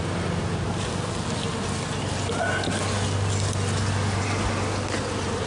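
Honeybees humming over the open frames of a hive, a steady low drone. A few light clicks sound over it.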